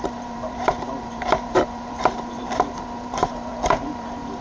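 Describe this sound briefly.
Kitchen knife chopping a green chili pepper on a wooden cutting board.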